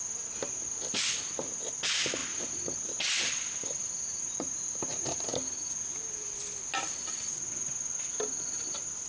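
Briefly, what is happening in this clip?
A steady, high insect drone, with scattered knocks and clacks of green bamboo poles being handled and set against each other.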